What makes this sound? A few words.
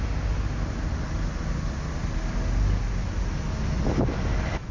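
wind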